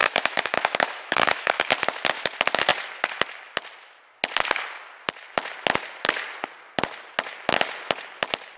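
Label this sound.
firework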